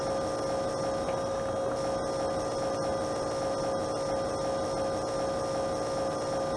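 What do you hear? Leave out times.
Refrigerator compressor running: a steady buzzing whir with a constant whine in it, the normal operating sound of the compressor pumping refrigerant to make cold air.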